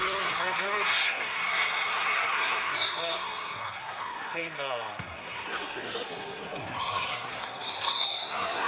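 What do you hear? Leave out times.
Basketball game sounds on a hardwood court: the ball bouncing as it is dribbled, with many short squeaks of players' sneakers, under voices of players and spectators.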